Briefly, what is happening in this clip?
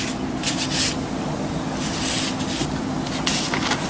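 Soft, scattered rustles of paper Priority Mail label stickers being handled, over a steady low hum.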